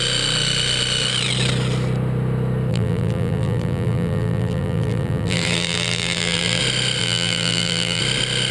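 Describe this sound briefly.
Chicago Electric electric body saw running with a steady high whine as it works at a broken-off windmill bolt.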